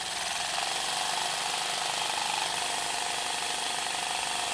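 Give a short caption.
Homemade miniature single-cylinder engine running at high speed with a rapid, even beat.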